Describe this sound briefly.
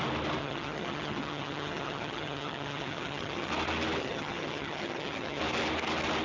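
Airboat engine and caged propeller running at speed: a loud, steady drone with a stack of low, even tones beneath it.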